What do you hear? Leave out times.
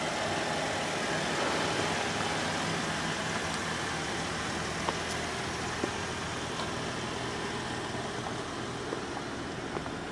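A steady vehicle engine hum under an even hiss, with a few faint clicks.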